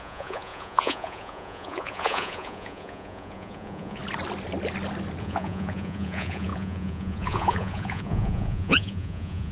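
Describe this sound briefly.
Water trickling and pouring as a soapy die-cast toy Mini Cooper S is rinsed clean.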